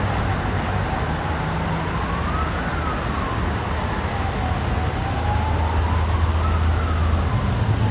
Recording of late night ambience in the suburbs, featuring distant cars, sirens, dogs and some wind through the trees.
This one feels ominous and vaguely unsafe, with a howling dog and distant revving car.
Recorded in Brisbane, Australia with a BP4025 microphone and ZOOM F6 floating-point recorder.